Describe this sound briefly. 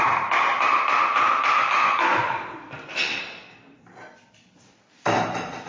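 Kitchen wall-cabinet door handled and swung open: a few light knocks.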